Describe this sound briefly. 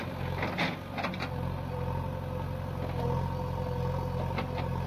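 JCB 3DX backhoe loader's diesel engine running under load as the backhoe digs out a tree stump, with a steady whine that breaks off a few times. Scattered knocks and clanks come from the bucket working the roots and soil.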